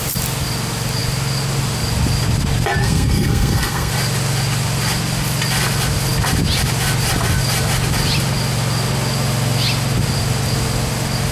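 Insects trilling steadily in the grass, one thin high tone over a steady low hum. A sharp click about two and a half seconds in is followed by a brief low rumble, with a few fainter clicks later.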